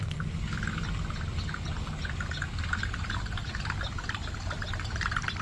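Creek water trickling and gurgling, a busy patter over a low steady rumble.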